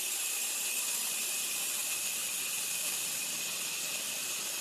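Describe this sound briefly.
Horizontal band sawmill running, its band blade sawing through a squared timber: a steady, high-pitched hiss with a thin whine in it, unchanging throughout.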